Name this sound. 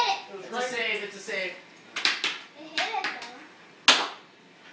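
floor hockey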